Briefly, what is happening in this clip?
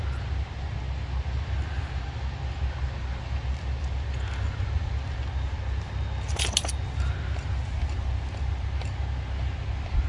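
Steady low rumble of wind on the microphone, with a few sharp clicks from a manual caulking gun's trigger and plunger as sealant is squeezed along an RV window seam.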